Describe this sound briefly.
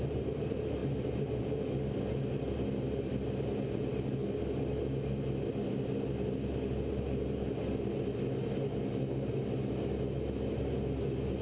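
Twin General Electric CT7 turboprop engines and propellers of a Saab 340, heard from the cockpit as a steady droning hum.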